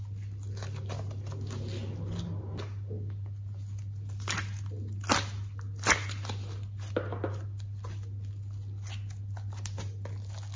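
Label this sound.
slime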